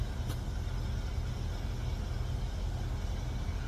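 Steady low rumble of an idling vehicle engine, with a faint click about half a second in.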